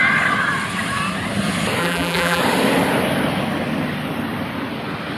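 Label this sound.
roller coaster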